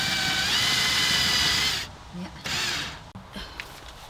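Cordless drill-driver running for about two seconds as it drives a screw into a plywood panel, its whine stepping up in pitch partway through, then stopping.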